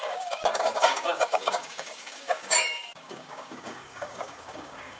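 Metal clinking and scraping as a T-handle wrench works the bolts of a moped's steel front carrier, with one sharp ringing clink about two and a half seconds in.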